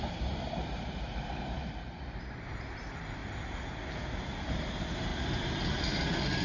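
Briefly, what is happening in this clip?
Bombardier M5000 light-rail tram running on its rails: a steady low rumble of wheels on track.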